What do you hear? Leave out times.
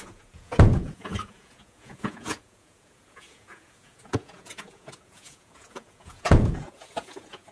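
Cardboard toy box and plastic transforming toy being handled.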